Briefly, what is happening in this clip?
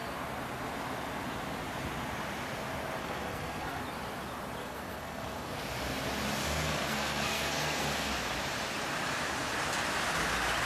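Jet engine noise of an Airbus A321neo on final approach, its CFM LEAP-1A turbofans at low approach power.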